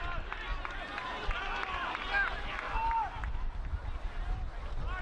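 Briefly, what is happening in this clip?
Players' voices shouting and calling across an open football pitch during play, over a steady low rumble of wind on the microphone.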